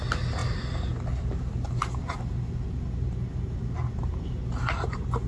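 Light handling noises on a wooden desk: scattered clicks and taps as a cardboard box of bullets is picked up and set back down beside loaded cartridges. The sharpest click comes late on, over a steady low hum.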